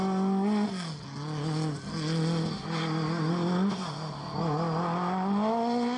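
Lancia Delta S4 rally car's twin-charged four-cylinder engine revving hard through a corner, its pitch climbing and dropping several times with throttle lifts and gear changes, then rising again near the end.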